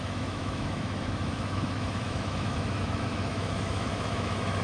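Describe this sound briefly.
Heavy diesel engine of road-building machinery running steadily with a deep hum.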